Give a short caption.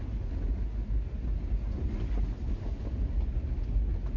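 Steady low rumble of a car's engine and tyres heard from inside the cabin while driving.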